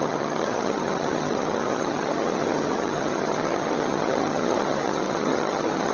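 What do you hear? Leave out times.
The Ganga in flood, heavy with silt, rushing at high pressure below a barrage with its gates open: a steady, even rush of fast, churning water.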